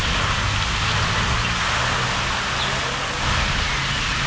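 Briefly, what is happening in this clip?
Steady hiss of a fountain jet's water falling back onto a lake, with a low wind rumble on the microphone.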